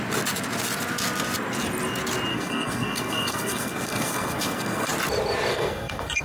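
Steady low outdoor background noise with a few small sharp clicks and taps about four and a half to six seconds in, from hands handling small gear: a camera strapped to the plane's tail and the radio transmitter picked up.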